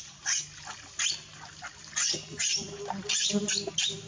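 Baby monkey making short, hissy sounds over and over, about two a second.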